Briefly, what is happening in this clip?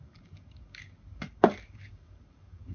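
A cat playing with a toy mouse on a rug.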